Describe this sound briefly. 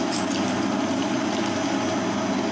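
A steady, even background hiss, with a few faint clicks and scrapes from a kitchen knife cutting raw chicken leg off the bone on a wooden board.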